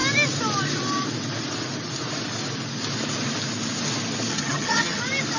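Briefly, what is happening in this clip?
Steady rumble of a car driving in heavy rain, heard from inside the cabin.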